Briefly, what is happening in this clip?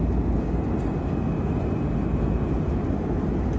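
Steady cabin noise inside a Boeing 777-300 airliner: an even rumble of engine and air noise, strongest in the low end, with a faint steady high tone over it.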